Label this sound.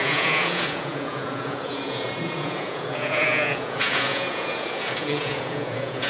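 sheep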